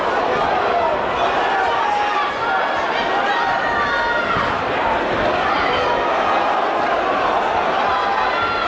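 Boxing spectators shouting and chattering, many voices overlapping at a steady level.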